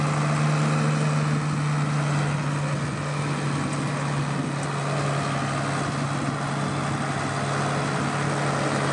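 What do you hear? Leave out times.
A New Holland TM120 tractor's diesel engine running steadily as it pulls a Vicon RF 2235 round baler that is picking up and baling cut grass, the engine's steady hum mixed with the baler's mechanical clatter and rush.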